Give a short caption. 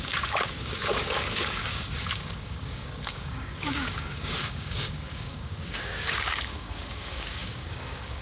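Hands rummaging through wet, waterlogged grass: scattered rustles with small wet sloshing and splashing sounds.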